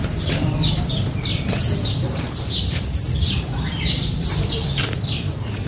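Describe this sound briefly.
Caged songbirds chirping.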